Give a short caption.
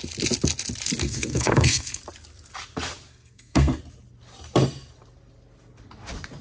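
Hands rummaging through frozen, plastic-wrapped packages of deer meat in a freezer.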